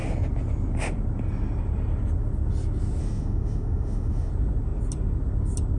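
Low steady hum inside a car's cabin, with a few soft clicks and rubbing sounds: one near the start, a louder one about a second in, and faint ticks near the end.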